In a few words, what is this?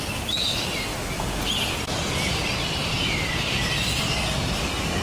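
flying fox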